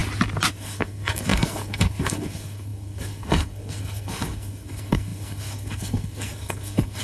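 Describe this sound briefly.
Handling noise from a plastic DVD case being tapped, opened and handled: a scatter of sharp clicks and knocks.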